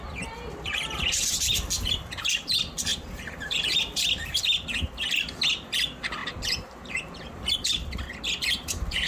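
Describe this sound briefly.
A flock of budgerigars chirping and chattering without a break, many short calls overlapping one another.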